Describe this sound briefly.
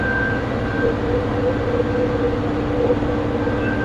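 Steady droning hum of a train standing at the railway station.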